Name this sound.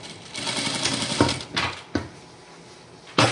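sewing machine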